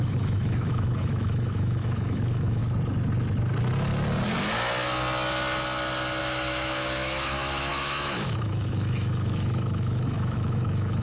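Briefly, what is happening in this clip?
Drag-racing motorcycle engines.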